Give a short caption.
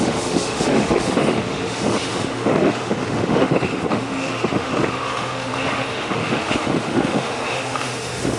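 Boat diesel engines running with a steady hum, from the small line-handling launch passing close and the tug working the container ship, under an uneven rushing noise.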